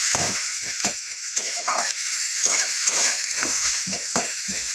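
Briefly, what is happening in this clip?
Sliced onions and whole cumin sizzling in hot oil in a metal kadai, with a steel spatula scraping and clinking against the pan as they are stirred.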